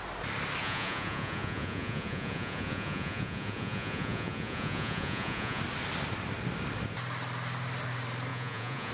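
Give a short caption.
Outdoor street noise with motor vehicles passing, in several clips that cut abruptly from one to the next.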